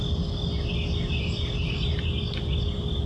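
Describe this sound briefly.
Night insects, crickets among them, chirping in a steady pulsing chorus, over a low steady hum.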